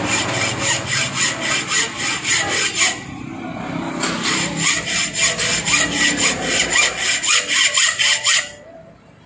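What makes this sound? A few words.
hacksaw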